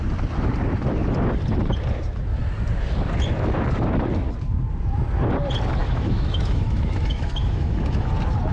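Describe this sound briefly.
Mountain bike riding down a dirt bike-park trail, heard from a GoPro on the bike or rider: a steady rush of wind on the microphone and tyre noise, with scattered short clicks and rattles from the bike.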